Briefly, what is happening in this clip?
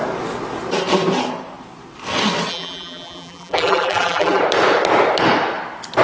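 Light clicks and scrapes of a steel planer blade being fitted against a wooden body.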